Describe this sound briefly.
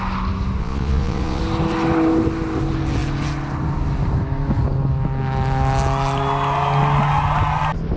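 Mazda MX-5 NC's four-cylinder engine running hard, its note stepping up and down, with tyres squealing at intervals as the car slides through corners.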